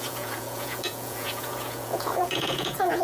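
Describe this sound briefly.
A wooden spoon stirs and scrapes vegetables sautéing in a nonstick skillet, with a light sizzle and small taps of the spoon on the pan.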